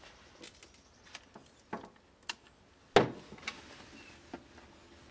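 Hand tools worked on a workbench as a wire end is stripped and a ring terminal crimped on: scattered small clicks and knocks, the loudest a sharp knock about three seconds in.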